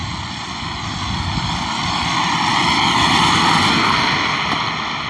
Sound effects > Vehicles
car passing 3
car, drive, vehicle